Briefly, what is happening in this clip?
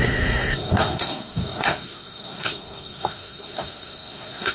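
A hand squeezing and mixing flaked fish with chopped greens in a stainless steel bowl: soft, faint squishing.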